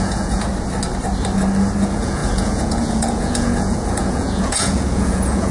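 Small clicks and handling noises from the two halves of a Scott Bonnar model 45 cutter clutch being worked apart by hand. One sharp click comes about four and a half seconds in, and two softer ones near the end.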